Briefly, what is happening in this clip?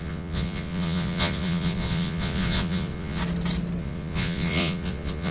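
Scattered rustling and crinkling of plastic and foil as trading cards are handled and slipped into clear plastic sleeves.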